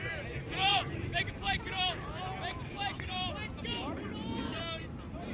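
Several voices of players and spectators shouting short calls, unintelligible and overlapping, loudest about half a second in, over a low wind rumble on the microphone.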